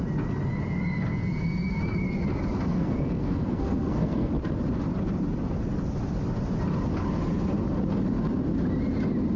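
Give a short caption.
Steady loud roar of wind buffeting the microphone mixed with the rumble of the Candymonium train running along the track at speed, heard from the front row of the Bolliger & Mabillard hyper coaster.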